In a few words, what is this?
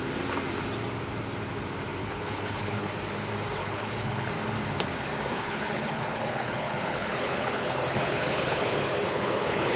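jeep engine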